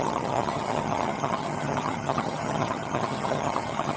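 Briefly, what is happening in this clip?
Indian Railways express passenger coaches passing close by at speed: a steady rush of wheel and track noise.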